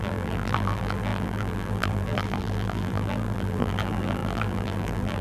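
Scattered small plastic clicks and taps as the two cars of an OO gauge model railcar are handled and their 8-pin coupling plug is lined up, over a steady low hum.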